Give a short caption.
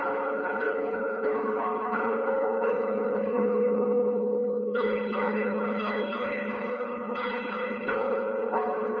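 Church bells in the belfry, up close and loud, struck by hand from a wooden keyboard: rapid, rhythmic patterns of strokes on several bronze bells, their tones ringing over one another.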